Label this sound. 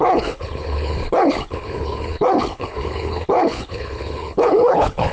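dog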